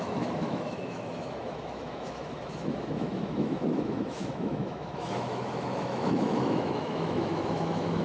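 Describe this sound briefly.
A 1995 Mack CH612 dump truck's Mack EM7 diesel engine running as the truck drives slowly, with a steady low engine note.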